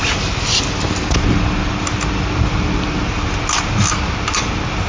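Small metallic clicks and taps, about half a dozen spread irregularly, as the front-wheel axle fittings and springs are handled and fitted by hand at the hub of a fat-tire folding e-bike.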